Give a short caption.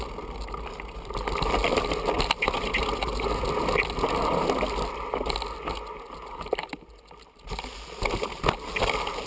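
Mountain bike riding fast down a dirt forest trail: tyres rolling over earth and loose stones, with the bike rattling and clicking over the bumps and wind rushing over the microphone.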